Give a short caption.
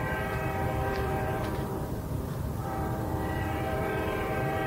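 Nathan K5LA five-chime air horn on an Amtrak train's lead cab car, sounding long blasts for a grade crossing.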